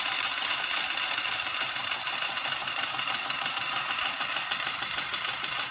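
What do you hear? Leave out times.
Early Schoenner toy steam engine running, its flywheel driving a tin spinning toy by a string belt.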